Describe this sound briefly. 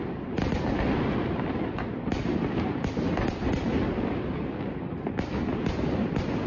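Fireworks display in full swing.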